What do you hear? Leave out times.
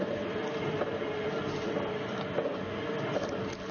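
Electric dough mixer running steadily, its hook kneading bread dough in a stainless steel bowl, with an even motor hum and a few light ticks.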